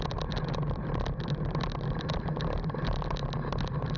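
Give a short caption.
Fat-bike tyre rolling over packed snow, heard through a camera mounted on the bike: a loud, steady rumble with continuous crackling and rattling.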